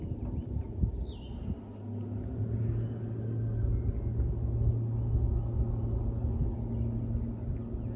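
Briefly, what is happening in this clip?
Spring swamp ambience: a steady high-pitched insect trill.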